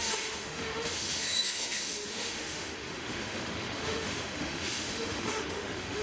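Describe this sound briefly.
Freight train of covered hopper cars rolling past close by: a steady rumble of steel wheels on rail, with repeated clacking and short squeals from the wheels here and there.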